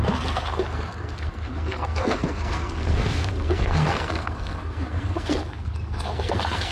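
Hooked trout splashing and thrashing at the water's surface as it is played to the bank and netted: irregular splashes and sloshes over a steady low rumble.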